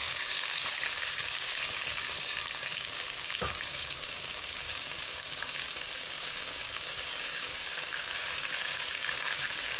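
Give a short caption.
Breaded chicken breast going into hot oil in a stainless steel pot.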